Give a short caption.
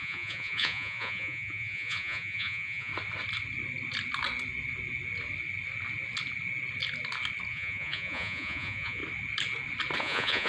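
A metal spoon scrapes and taps on a paper food wrapper in scattered light clicks, over a steady high-pitched tone.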